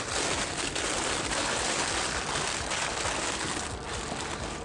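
Packaging crinkling and crumpling in the hands as an opened box's contents are handled: a dense rustle with sharp crackles, loudest in the first three seconds and easing off after about four.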